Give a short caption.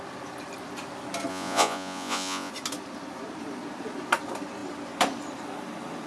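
Live loaches splashing and wriggling in shallow water.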